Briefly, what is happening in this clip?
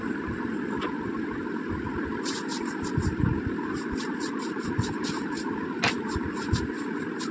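Steady low background rumble.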